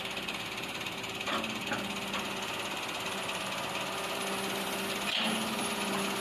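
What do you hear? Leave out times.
John Deere 595D wheeled excavator running steadily while it digs and loads earth, the engine and hydraulics holding a steady drone.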